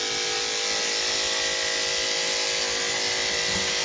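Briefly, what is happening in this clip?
Electric dog grooming clippers running with a steady hum.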